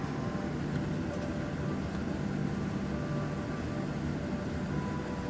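Jet airliner's engines at idle heard inside the cabin while taxiing: a steady low hum with a few faint whining tones over it.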